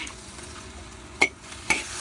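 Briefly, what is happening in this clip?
Food frying in a pan with a steady sizzle, while a utensil stirs it, scraping and knocking against the pan.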